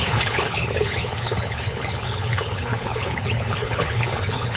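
Soft, steady wet trickling and lapping of water, with faint scattered ticks.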